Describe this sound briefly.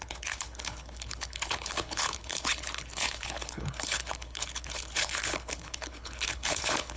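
Foil trading-card pack wrapper crinkling and tearing as it is pulled open by hand, in a long run of irregular crackles.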